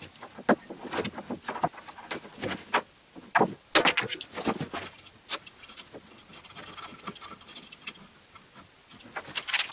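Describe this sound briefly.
Scattered light clicks and taps of small metal parts being handled on a workbench.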